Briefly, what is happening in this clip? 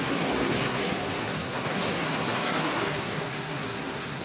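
Sea surf breaking and washing over the rocks below a sea cave.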